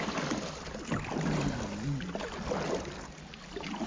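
Double-bladed kayak paddle dipping and splashing in the water, stroke after stroke, as a kayak is paddled along at a steady pace.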